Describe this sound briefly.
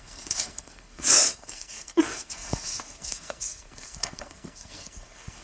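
A man crying.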